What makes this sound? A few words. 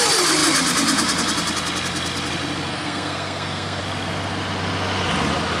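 tractor engine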